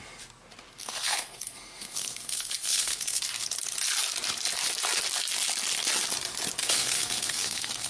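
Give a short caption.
Foil wrapper of a Topps Mega Match Attax trading-card pack being torn open and crinkled by hand.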